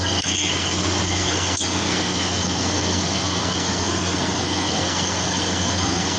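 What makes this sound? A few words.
tableware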